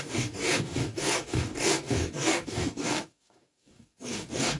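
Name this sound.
hand saw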